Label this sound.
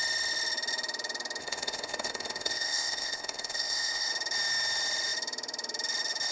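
key cutting machine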